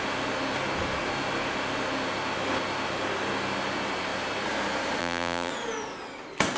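Dyson Light Ball Animal upright vacuum cleaner running on carpet, a steady motor noise with a high whine. About five seconds in it is switched off and the whine falls as the motor spins down, with a sharp click near the end.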